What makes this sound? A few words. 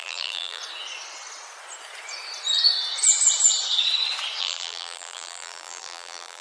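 songbird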